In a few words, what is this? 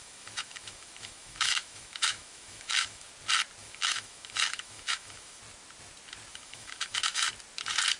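twisty puzzle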